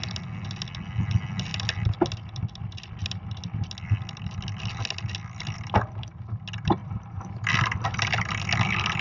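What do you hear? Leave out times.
Fat bike riding over a snowy trail: a steady low rumble of tyres and wind, with scattered knocks and rattles as the bike hits bumps.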